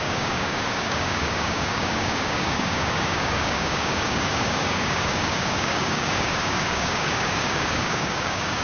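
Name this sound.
water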